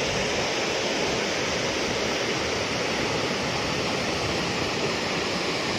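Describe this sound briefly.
Shallow stream flowing over stones: a steady rush of running water.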